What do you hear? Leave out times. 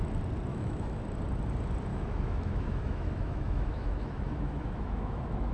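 Busy street ambience dominated by a steady low traffic rumble.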